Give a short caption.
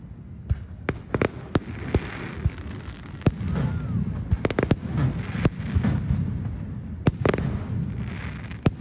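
Aerial fireworks shells bursting overhead: a rapid, irregular series of sharp bangs, several close together, over a continuous low rumble.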